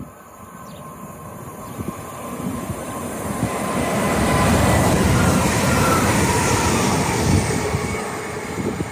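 A Great Western Railway train running past the platform. Its rumble and wheel noise build up steadily, are loudest from about four and a half to seven and a half seconds in, then die away.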